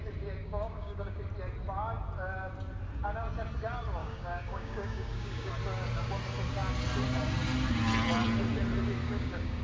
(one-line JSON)
{"title": "Silverstone Circuit, Towcester, UK - british motorcycle grand prix 2019 ... moto grand prix ... fp3 contd ...", "date": "2019-08-24 10:35:00", "description": "british motorcycle grand prix 2019 ... moto grand prix ... free practice four contd ... maggotts ... lavaliers clipped to bag ... background noise ...", "latitude": "52.07", "longitude": "-1.01", "altitude": "156", "timezone": "Europe/London"}